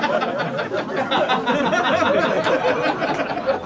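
Audience laughing after a punchline, many people at once, dying down near the end.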